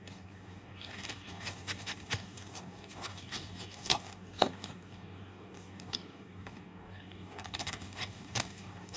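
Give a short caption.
Small kitchen knife cutting through the firm flesh of a large peeled green mango: irregular crisp slicing strokes and small clicks of the blade, over a steady low hum.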